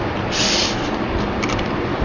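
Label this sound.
utility knife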